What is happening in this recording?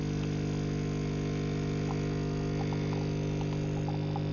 Espresso Coffee Machine